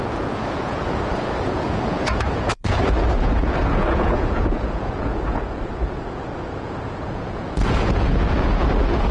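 An 8-inch (200 mm) Italian cylinder shell firework is launched from its mortar a little under three seconds in with a sharp blast and a low rumble. Just before the end it bursts overhead with a loud boom that rolls on.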